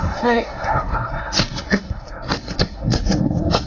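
Snow goose calls honking throughout, then about seven shotgun shots in quick succession from one and a half seconds in, as several hunters fire together at incoming snow geese.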